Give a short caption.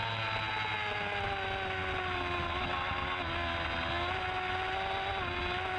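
Middleweight sport-bike engine at race pace, heard onboard over wind rush.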